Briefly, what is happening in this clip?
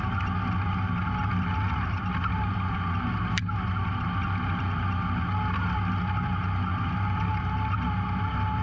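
Off-road vehicle engine running steadily under way on a dirt trail, its pitch shifting only slightly.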